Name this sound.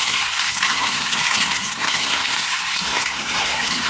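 running water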